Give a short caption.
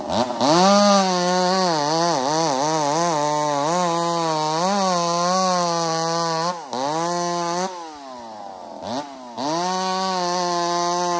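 Ported Husqvarna 266XP two-stroke chainsaw cutting through a log.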